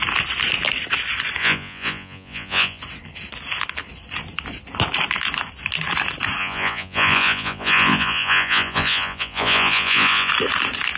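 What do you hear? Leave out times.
Paper packaging being handled: a kraft paper envelope and wrapping paper rustling and crinkling in irregular bursts as they are picked up and folded.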